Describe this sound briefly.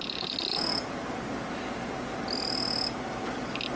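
Small poison dart frog calling.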